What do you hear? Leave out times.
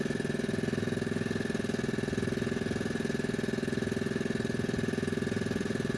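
A small engine on board the outrigger fishing boat running at a steady, unchanging speed, with a steady whine over its hum.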